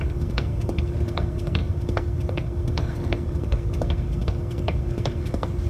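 Sneakers tapping on a concrete patio in a quick, even rhythm, about two or three light taps a second, as feet are tapped in and out of taped squares.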